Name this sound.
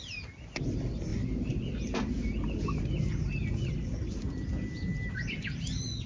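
bird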